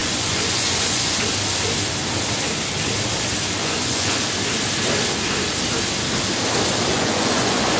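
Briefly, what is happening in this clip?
Automatic car wash machine running.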